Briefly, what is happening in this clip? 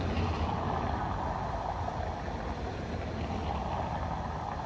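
Steady low engine rumble.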